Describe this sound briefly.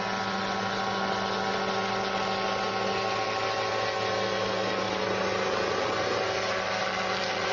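Engine and rotor of a small unmanned crop-spraying helicopter running steadily as it flies low spraying pesticide.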